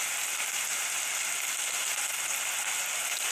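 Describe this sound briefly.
Chopped onion, crushed garlic, turmeric and paprika frying in oil in an enamel pot: a steady, faint sizzle with scattered small crackles.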